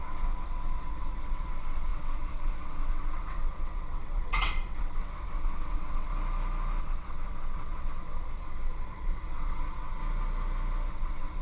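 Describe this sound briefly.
Electric hand mixer running steadily in a metal bowl, a constant motor hum.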